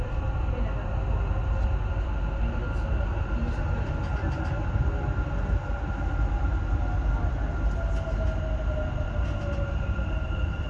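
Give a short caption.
Dubai Metro electric train running between stations, heard from inside the carriage.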